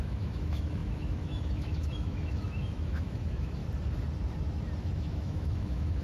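Outdoor ambience with a steady low rumble and a faint hum, with a few short bird chirps about a half to two and a half seconds in.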